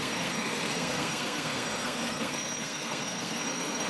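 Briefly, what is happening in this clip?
Aérospatiale Gazelle helicopter's Turbomeca Astazou turboshaft running after start-up as the main rotor spins up.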